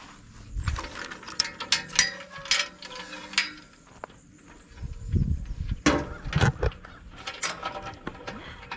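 Steel tube corral gate and its chain latch rattling and clanking as they are handled: metallic clatter in two spells, about one and a half seconds in and again around five and a half seconds in.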